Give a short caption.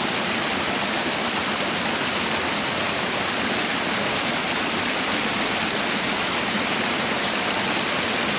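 Steady rush of water running through a small irrigation ditch: an even, unbroken hiss with no pauses.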